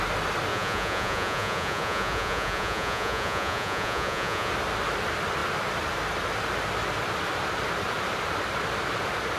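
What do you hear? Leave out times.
Steady rain falling over a city, an even hiss of rain on roofs and streets.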